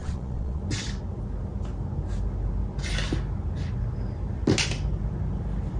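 A makruk piece being slid and set down on a Thai chess board: a few soft scuffs and taps, then one sharp click of the piece landing about three-quarters of the way through.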